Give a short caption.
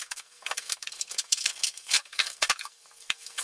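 Irregular light clicks, taps and rattling of vinyl flooring planks being handled and laid.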